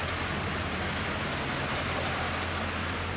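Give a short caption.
Steady low mechanical hum, like a running engine, over a wash of background noise, with a few faint ticks.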